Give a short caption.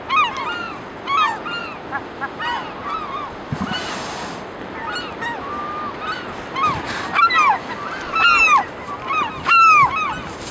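Gulls in a nesting colony calling.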